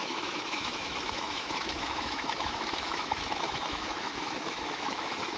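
Water running steadily into a concrete drinking trough, an even rushing trickle.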